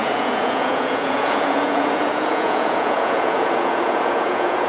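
MTR M-Train subway train pulling out of the station and gathering speed, heard through the platform screen doors: a steady rumble of wheels with the traction motors' whine slowly rising in pitch.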